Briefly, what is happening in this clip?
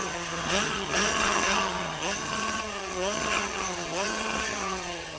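Motocross bikes revving on the starting line behind the gate, engine notes rising and falling again and again with several engines overlapping.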